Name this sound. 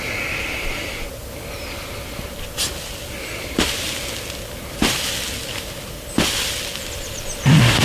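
cracks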